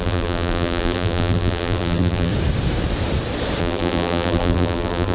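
Wind rumbling on the microphone over the steady wash of surf breaking on the beach.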